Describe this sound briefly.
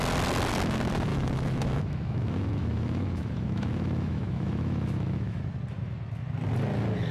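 Harley-Davidson V-twin motorcycles riding, one with a new Jekill & Hyde valve exhaust: a steady low exhaust note, loud throughout.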